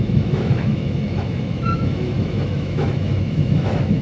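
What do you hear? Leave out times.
A passenger train running, heard from inside the carriage: a steady low rumble with irregular clicks and knocks from the wheels on the track.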